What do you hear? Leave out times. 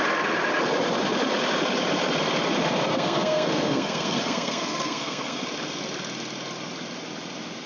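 A vehicle engine passing.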